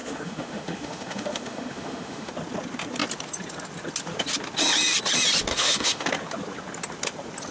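Small metal clicks and clinks from hand tools and steering-column hardware being handled, with a louder burst of rattling clatter about four and a half seconds in that lasts a second and a half.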